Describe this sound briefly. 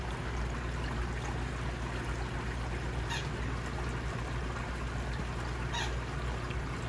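Steady trickle of water running into a koi pond over a low hum.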